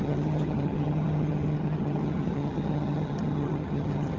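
Mercedes-Benz OC500LE city bus heard from inside the passenger cabin: a steady low diesel engine and drivetrain drone with road noise.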